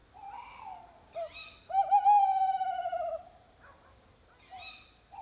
Le Haut du Vey, Le Vey, France - Sonic ballet of tawny owls near the falaises.
Quiet night near the falaise of Swiss Normandy.
Jecklin Disc
LOM Usi Pro
tascam DR 100 MK3